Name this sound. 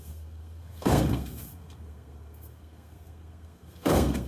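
truck door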